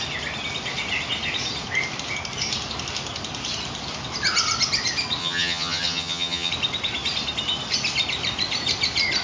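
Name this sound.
lovebird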